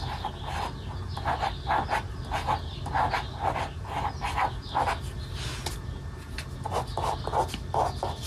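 Graphite pencil sketching on cream sketchbook paper: a run of short, faint scratching strokes, a few a second, with a brief pause about five and a half seconds in.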